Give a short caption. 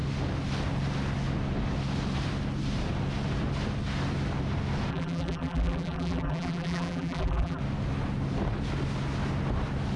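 Motorboat under way on open ocean: a steady low engine drone under wind buffeting the microphone and the rushing hiss of water against the hull.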